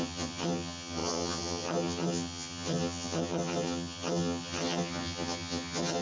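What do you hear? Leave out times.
A series of soft, irregular clicks and knocks, a dozen or more, unevenly spaced.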